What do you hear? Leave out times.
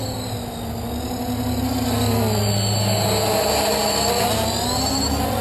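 SKY-Hero Little Spyder quadcopter in flight: its Cobra 2217 950kv brushless motors and 10x4.5 propellers make a buzzing whine.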